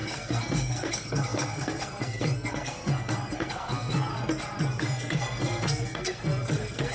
Rotušės a., Kaunas, Lithuania - Hare Krishna chant
A group of krishnaites marching and chanting their regular Hare Krishna chant accompanied by drums and percussion. I walk a circle around the gathering before they march away towards Vilnius street. Recorded with ZOOM H5.
Kauno apskritis, Lietuva, March 2020